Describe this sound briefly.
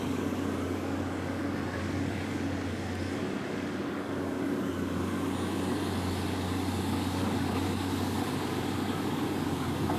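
Pindad Excava 200 hydraulic excavator's diesel engine running steadily under load as the machine digs and moves soil, with a low, even engine hum.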